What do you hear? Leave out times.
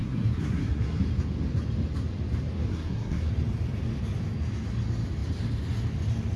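Freight cars of a CSX mixed manifest train rolling past at close range, a steady rumble of wheels on rail.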